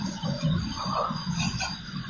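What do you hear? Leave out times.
A plastic bag crinkling and rustling as it is handled, in uneven bursts, with a cloth flapping as it is shaken out.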